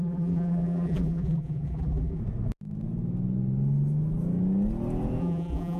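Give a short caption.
Toyota 2JZ-GTE VVT-i twin-turbo straight-six in a 5-speed car pulling hard through the gears, its pitch climbing and dropping back again and again with each shift.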